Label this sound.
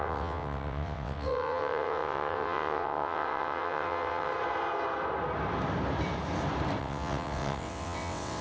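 train horn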